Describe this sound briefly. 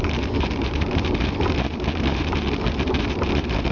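Steady rush of wind buffeting the camera microphone, with tyre noise from a bicycle rolling along a tarmac lane.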